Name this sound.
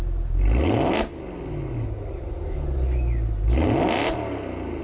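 car exhaust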